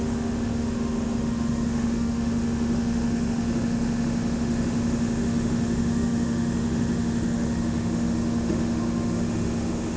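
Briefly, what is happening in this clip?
Bus engine and its cooling fan running, heard from inside the bus as a steady drone with a constant hum, on a bus running in limp mode.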